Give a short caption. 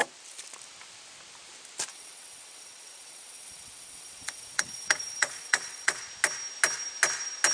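Hand tool knocking on a wooden fence rail.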